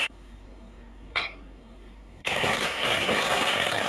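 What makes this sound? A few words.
hand mixer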